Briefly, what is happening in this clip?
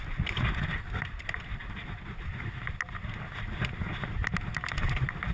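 Mountain bike ridden fast down a rough dirt singletrack: a constant stream of rattling and knocking as the bike and rider bounce over the trail, over a low wind rumble on the microphone.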